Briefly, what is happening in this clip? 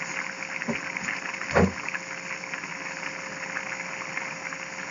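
A pot of papaitan broth boiling, a steady bubbling with a fine crackle and a faint steady hum underneath.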